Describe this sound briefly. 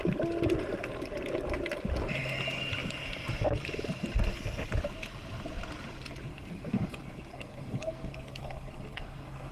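Raw underwater sound through a GoPro housing: muffled water noise with scattered clicks and knocks.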